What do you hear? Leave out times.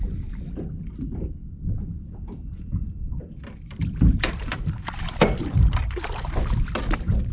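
Small fishing boat on the water: a steady low rumble of water and wind, with irregular knocks and clatters on board.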